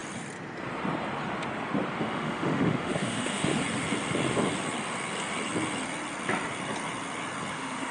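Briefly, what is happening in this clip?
Steady rush of wind and road noise from a bicycle being ridden fast.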